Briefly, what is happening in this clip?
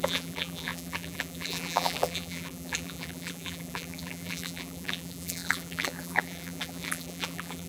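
Close-miked chewing and wet mouth sounds of someone eating saucy spaghetti, with many small scattered clicks.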